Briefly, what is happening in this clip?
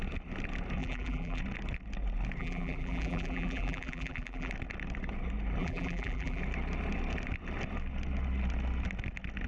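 Small single-cylinder pit bike engine running and revving up and down as the bike is ridden hard, with frequent sharp rattles and knocks as it goes over the bumps.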